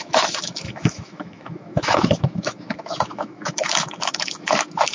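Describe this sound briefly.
Trading cards and their packaging being handled: irregular small clicks with a few brief scraping rustles.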